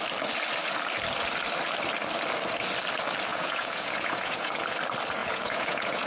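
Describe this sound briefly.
Potato wedges frying in hot canola oil in a Presto FryDaddy deep fryer: a lot of noise, a dense steady sizzling and bubbling as the moisture on the wedges boils off.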